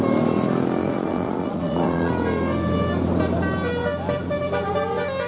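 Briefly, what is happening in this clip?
Tour bus telolet horn of the Basuri type, its electric air-horn trumpets playing a tune of quick stepped notes.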